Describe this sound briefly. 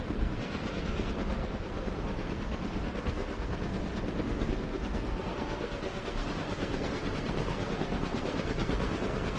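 Helicopter flying low and hovering, its rotor blades beating in a fast, steady chop.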